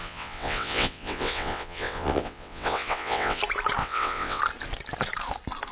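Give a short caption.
Hard ice frozen in a plastic bottle being bitten and chewed close to a clip-on microphone: many crisp crunches in quick succession.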